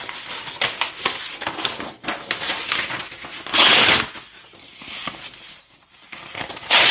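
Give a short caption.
Hands tearing newspaper advertising pages into strips.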